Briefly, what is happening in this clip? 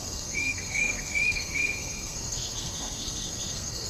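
Steady high-pitched insect chorus, like crickets, in woodland.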